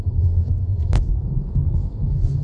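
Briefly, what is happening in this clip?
Steady low rumble of a car's engine and tyres on the road, heard from inside the cabin while driving.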